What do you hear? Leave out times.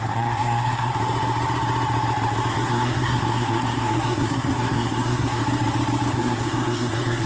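2017 Ducati superbike's L-twin engine idling steadily.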